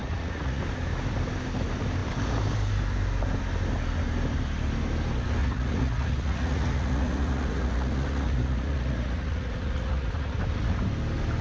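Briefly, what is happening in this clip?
BMW R1200GS flat-twin engine running steadily while the motorcycle rides a gravel trail, over tyre and wind noise.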